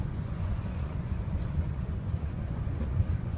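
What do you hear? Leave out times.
Steady low rumble of a vehicle driving slowly on a dirt and gravel road, heard from inside the cab, with a few light ticks.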